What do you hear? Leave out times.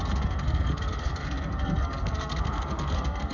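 Single-engine floatplane's engine and propeller running steadily as it taxis on the water, heard from a distance.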